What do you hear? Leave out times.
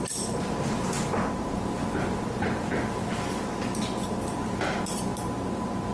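Metal chopsticks and a ceramic plate clinking.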